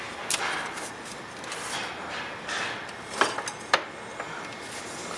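Metal clicks and knocks with rustling as a scooter's front end is lowered onto its front wheel while the wheel, spacer and brake rotor are held in line; two sharp clicks stand out about three and a half seconds in.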